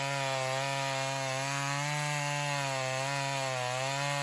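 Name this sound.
chainsaw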